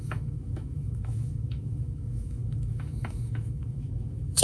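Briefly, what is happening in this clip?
Light clicks and taps of small tools and parts being handled at a workbench, scattered irregularly over a steady low hum.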